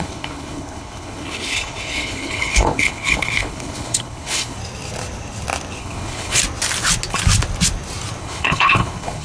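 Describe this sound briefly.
Sparse knife cuts and scrapes in wood.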